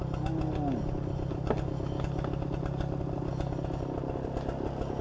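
Gas chainsaw running steadily under load as it cuts through a dead oak trunk, with a few faint clicks and knocks over the drone.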